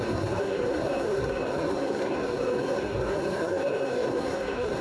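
DC inverter arc welder switched on and idling, its cooling fan whirring with a steady electrical whine.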